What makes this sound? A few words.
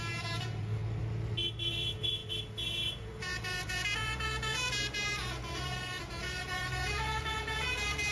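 tractor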